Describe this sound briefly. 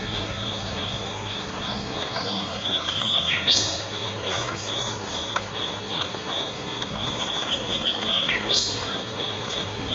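Australian bush birds calling.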